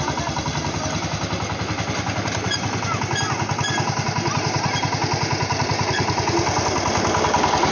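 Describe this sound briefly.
Single-cylinder diesel engine of a VST Shakti 130 DI power tiller running steadily with a rapid even beat while it drags the beam of a sugarcane crusher round in a circle.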